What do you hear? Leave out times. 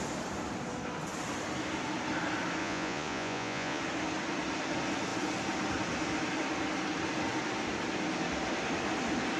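Steady, loud din of an amusement arcade while basketball hoop-shooting machines are in play.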